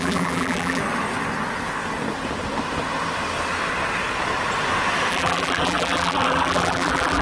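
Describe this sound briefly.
Cars driving across the level crossing close by, their engine and tyre noise swelling as each one passes.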